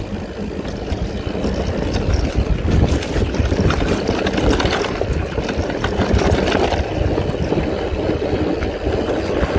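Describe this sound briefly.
Electric mountain bike being ridden down a dirt trail: a continuous rough rumble of tyres and wind noise with fast rattling from the bike, and a couple of sharper knocks over bumps.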